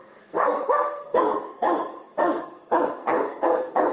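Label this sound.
dog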